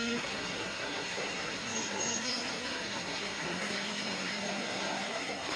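Steam locomotive and its coaches coming slowly into a station, a low steady rumble with no clear exhaust beat. A bird chirps briefly about two seconds in.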